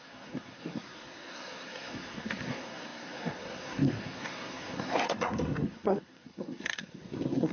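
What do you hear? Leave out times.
Irregular metal knocks and clanks from people handling a rail draisine and its trailer.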